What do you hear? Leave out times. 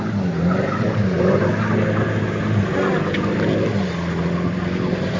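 Toyota Land Cruiser off-roader's engine revving up and down repeatedly, struggling through deep river water, with water splashing and rushing against the body.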